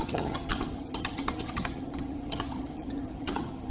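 Typing on a computer keyboard: a run of short, irregularly spaced key clicks as a short phrase is typed.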